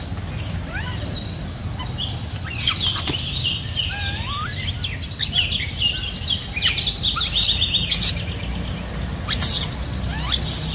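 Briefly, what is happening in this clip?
Outdoor ambience of many birds chirping and calling, with short chirps and fast trills coming and going over a steady low rumble.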